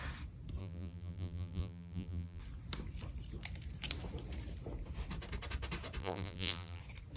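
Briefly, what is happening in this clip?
Graphite pencil scratching on drawing paper in quick, light, repeated strokes, with a few sharper ticks among them.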